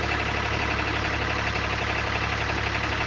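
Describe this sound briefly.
Tractor diesel engine sound running steadily.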